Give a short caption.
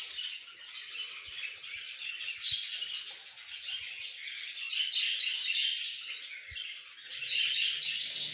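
Budgies chirping and chattering without pause, a dense mass of quick high chirps.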